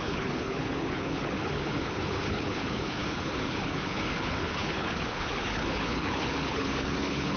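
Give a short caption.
City street traffic noise, with double-deck buses and other vehicles passing.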